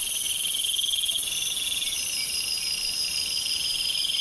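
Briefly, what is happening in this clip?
Crickets chirping in a night-time chorus.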